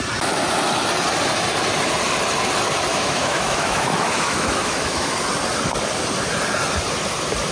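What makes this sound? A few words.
wind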